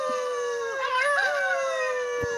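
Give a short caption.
Rottweiler puppy howling.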